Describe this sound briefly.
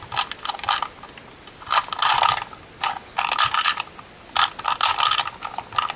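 A 2x2x2 Rubik's Cube (pocket cube) being turned fast by hand: rapid runs of plastic clicks and clacks as the layers are twisted. Short pauses come between runs.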